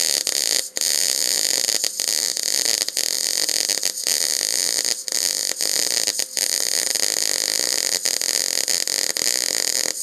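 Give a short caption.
Eastwood MIG 250 welding arc running a fillet weld on a mild-steel T-joint, set just below 18 volts with about 200 wire feed speed.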